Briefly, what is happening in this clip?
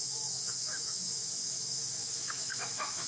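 Steady high-pitched drone of an insect chorus.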